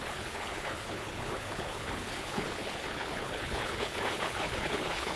Cascade Cerveyrieu, Rue de la Cascade, Valromey-sur-Séran, France - fracas de l'eau.
Le fracas de l'eau de la cascade de Cerveyrieu sur les rochers en contrebas .
France métropolitaine, France